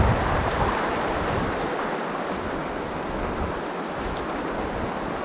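Steady rushing of a shallow river running over a gravel and cobble riffle.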